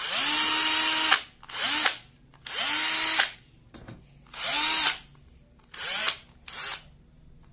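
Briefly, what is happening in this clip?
Bosch GSB 120-LI cordless drill/driver run in about a dozen short trigger pulls.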